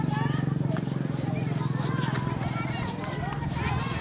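Many children's voices chattering and calling out over one another while they play on a lawn, with a steady low hum underneath that eases off about three seconds in.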